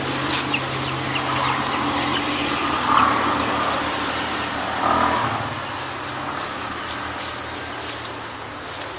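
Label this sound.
insects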